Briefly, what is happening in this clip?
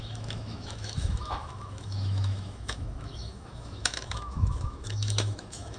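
Bamboo strips rustling and clicking as they are handled and woven into a basket, in irregular short snaps and brushes.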